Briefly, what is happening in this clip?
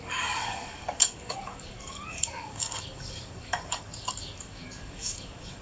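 Scattered metallic clicks and clinks of a Y-shaped socket wrench working the bolts that clamp a new motorcycle front fork, with a couple of brief scraping sounds.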